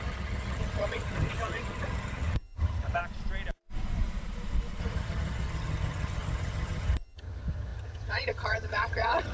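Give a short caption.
Shelby Super Snake F-150's supercharged V8 accelerating hard.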